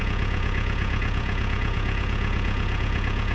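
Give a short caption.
A heavy machine's engine idling steadily, with a strong low rumble.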